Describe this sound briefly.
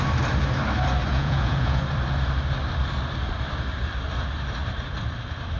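Loaded coal freight train rolling on the rails.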